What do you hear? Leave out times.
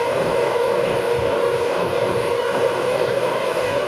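ERO 6175XV grape harvester running, a loud even machine noise with a steady whine.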